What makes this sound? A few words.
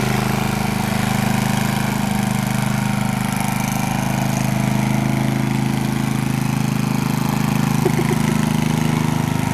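riding mower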